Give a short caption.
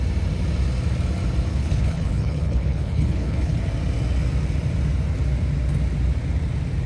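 Police motorcycles riding slowly past in a group, several engines running together at low speed in a loud, steady, low-pitched drone.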